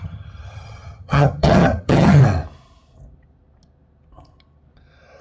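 A man clearing his throat loudly close to the microphone: three harsh bursts in quick succession about one and a half seconds in, the last one sliding down in pitch.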